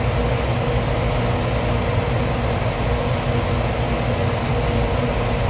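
A steady mechanical hum with a hiss over it, unchanging throughout.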